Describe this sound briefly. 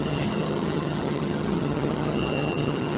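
Nankai 6000 series stainless-steel commuter train standing at the platform with its on-board equipment humming steadily.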